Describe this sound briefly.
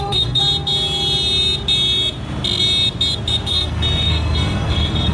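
Vehicle horns honking in repeated, uneven blasts over the low running of a Valmet 1780 Turbo tractor's diesel engine.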